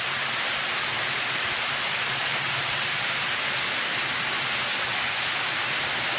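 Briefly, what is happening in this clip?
HO-scale model freight train rolling over the layout's track: a steady hissing rumble of wheels on rails.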